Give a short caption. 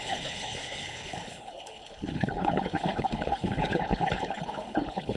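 Scuba diver's regulator breathing, heard underwater.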